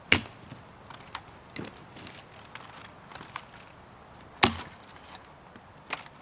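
Dry dead branches snapping as they are broken by hand from a fallen log: two loud cracks, one about half a second in and one near the five-second mark, a smaller snap about six seconds in, and light crackling of twigs between.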